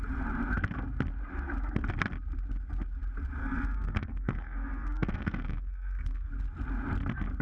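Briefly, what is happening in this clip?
A sweep-oared rowing shell under way: water rushing and gurgling along the hull.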